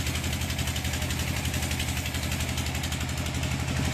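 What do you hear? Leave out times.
Band sawmill running as its vertical band blade cuts lengthwise through a crooked log: a steady, unchanging low drone under an even hiss from the cut.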